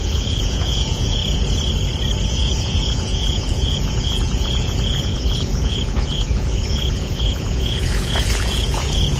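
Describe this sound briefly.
A cricket chirping steadily: an even, unbroken run of short high chirps over a low background hum.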